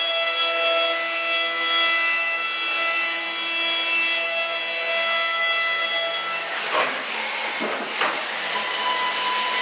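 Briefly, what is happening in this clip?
Brother Speedio S1000X1 CNC machining centre milling an aluminium casting: a loud, steady hiss of cutting and coolant spray with high spindle whine tones. The whine changes pitch several times as the cuts change, through finish facing with an 80 mm face mill and grooving with a 20 mm end mill.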